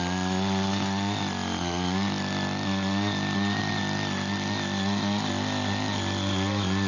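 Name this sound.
tiller engine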